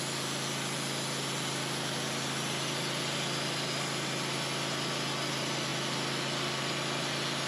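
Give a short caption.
Portable bandsaw sawmill's gasoline engine running steadily at idle, one even unchanging hum.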